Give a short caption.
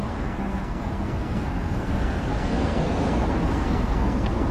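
Steady rushing road noise of a mountain bike being ridden: tyre roar and air rushing past a chest-mounted camera, swelling and easing.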